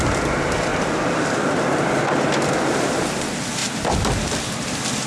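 Hand-husked ears of corn thrown into a wooden wagon box, each landing with a sharp knock, four in all at roughly two-second intervals, over a steady rustle of dry cornstalks and husks.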